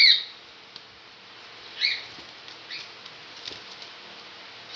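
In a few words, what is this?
cockatiel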